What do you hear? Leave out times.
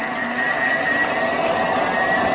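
Thermomix motor starting at speed 5 and turning the blade through hot water in the mixing bowl.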